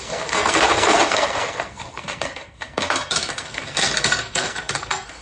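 Rustling and movement, then a run of quick irregular clicks and rattles: small draw balls tumbling against each other inside a clear draw globe as it is stirred for the draw.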